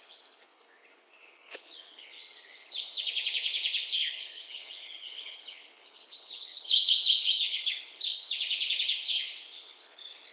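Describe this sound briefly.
Birdsong: several birds chirping and trilling in overlapping phrases that come and go, some with rapid rattling trills and some with thin whistled notes.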